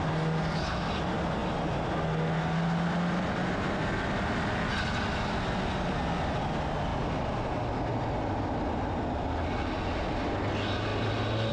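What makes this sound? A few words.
car engine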